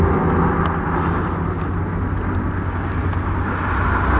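Steady low hum of a distant engine running, with a few faint clicks.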